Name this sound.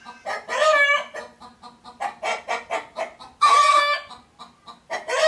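chicken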